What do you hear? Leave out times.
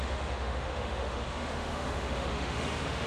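Leitner LH500 snowcat's MAN D2866 six-cylinder diesel working under varying load while it pushes and spreads maize silage, with its tracks running over the pile.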